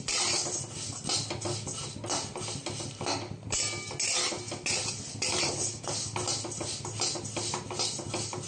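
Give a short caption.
Metal spatula scraping and knocking against a metal kadai as flattened rice (chire) is stirred continuously while it roasts.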